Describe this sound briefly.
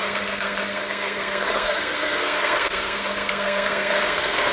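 Electric hand mixer running, its beaters churning a thick mixture in a stainless steel bowl; the sound swells and fades as the beaters move around the bowl, with occasional sharp knocks of the beaters against the metal.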